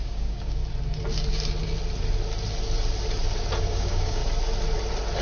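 Masala paste thinned with water, simmering in an aluminium pan with a soft, steady sizzle and bubbling. A few light taps of a wooden spatula against the pan are heard.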